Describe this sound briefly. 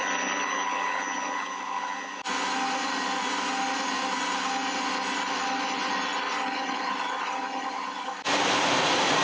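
Electric stand mixer switched on.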